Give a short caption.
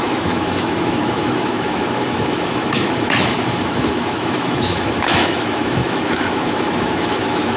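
Taped cardboard shipping box being pulled open by hand.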